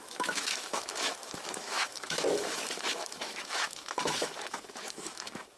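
Split logs tossed into the steel firebox of a Woodmaster outdoor wood furnace, landing with several sharp knocks among smaller clatter, over the crackle of the fire and crunching footsteps in snow.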